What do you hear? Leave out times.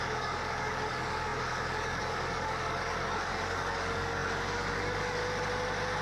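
McCormick orchard tractor's engine running steadily under load, pulling a rear-mounted hilling implement that earths up soil along the tree rows.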